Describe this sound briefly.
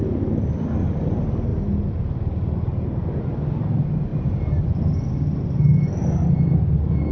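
Steady low rumble of a vehicle driving on a town road.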